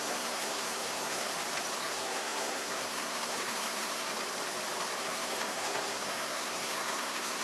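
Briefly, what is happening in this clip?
Rice combine harvester running steadily as it cuts and threshes rice: an even, dense mechanical noise of engine and threshing gear, with a faint steady hum under it.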